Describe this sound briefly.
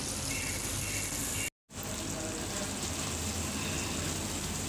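Mung and mash dal fritters deep-frying in hot oil in a kadhai, a steady sizzle.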